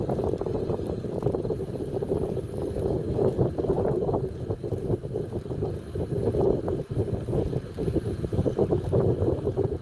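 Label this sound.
wind noise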